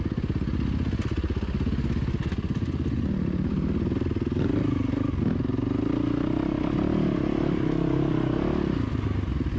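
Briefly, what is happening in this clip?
Dirt bike engine running close up while being ridden over a rocky trail.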